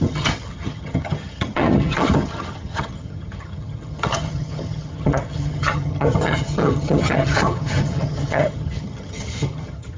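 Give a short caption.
Wooden boards and dowels being picked up, set down and shifted on a stainless-steel worktable.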